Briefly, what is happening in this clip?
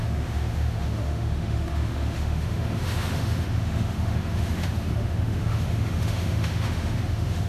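A boat's engine running with a steady low hum while the boat moves along. Water wash and gusts of wind on the microphone swell over it several times.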